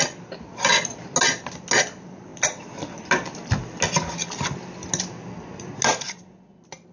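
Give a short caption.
Metal spoons and forks clinking and scraping against ceramic soup bowls and a plate as two people eat: irregular sharp clinks.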